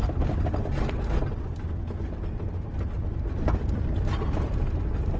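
Dodge Coach House Class B camper van driving on a dirt road, heard from inside the cab: a steady low rumble of engine and tyres, with scattered knocks and rattles from the bumpy surface.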